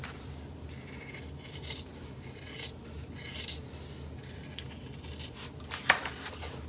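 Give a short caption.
Scissors snipping again and again in short, irregular cuts, trimming the seam allowance of a sewn fabric bag flap.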